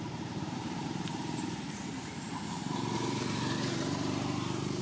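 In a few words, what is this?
vehicle engine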